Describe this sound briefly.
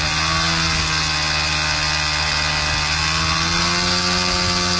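Motorcycle engine of a homemade light aircraft running steadily.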